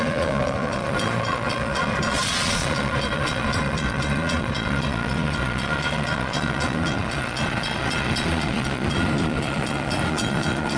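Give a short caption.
Grade-crossing warning bells ringing in fast, even strikes over the rumble of a train moving away.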